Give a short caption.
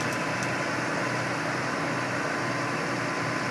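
Knuckle boom truck's engine running steadily, powering the hydraulic grapple crane that is picking up brush, with a steady high whine over the engine noise.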